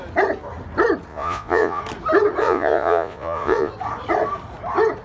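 Young Cane Corso barking repeatedly at a decoy during protection training, about eight sharp barks spaced roughly a half second to a second apart, as an aroused dog barks at a man in a bite suit.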